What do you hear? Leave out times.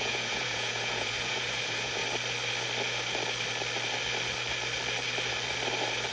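Samsung SpinPoint F1 500GB 7200 RPM hard drive spinning with a steady hum and hiss.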